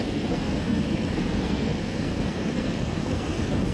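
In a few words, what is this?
wind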